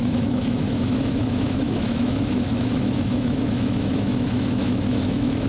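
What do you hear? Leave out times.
Big-block V8 dirt modified race engine idling steadily and loudly, with a deep lumpy rumble.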